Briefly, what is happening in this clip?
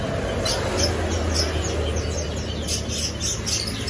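Small birds chirping, many short high chirps repeated quickly throughout, over a steady low rumble.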